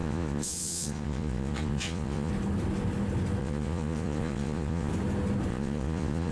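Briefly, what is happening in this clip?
Inside an electric train's cab while running: a steady rumbling drone with a constant low hum and a higher steady tone.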